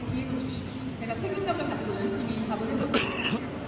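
Low, indistinct talking, then a single cough a little past three seconds in, and a short click just before the end.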